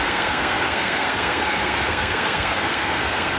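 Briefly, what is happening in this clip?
Steady rush of water pouring down Nyahururu (Thomson's) Falls, an even noise with no breaks.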